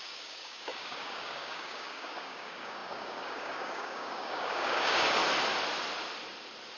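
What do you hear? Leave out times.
Small waves breaking and washing up a sandy beach, the surf swelling and fading in slow surges.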